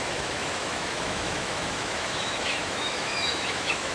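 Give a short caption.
Steady outdoor background hiss with a few faint, short high-pitched chirps scattered through it.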